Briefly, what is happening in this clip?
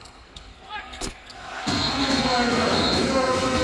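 Basketball game sound in an arena: a ball bouncing on the hardwood and clicks from play on court.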